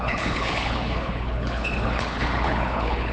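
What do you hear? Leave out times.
Badminton racquets striking a shuttlecock during a rally, two sharp hits, with sneakers squeaking on the court floor, echoing in a large sports hall.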